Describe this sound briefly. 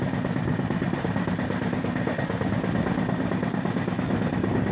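Double-decker express train running at high speed, heard from aboard: a steady loud rumble of wheels on rails with a light clickety-clack.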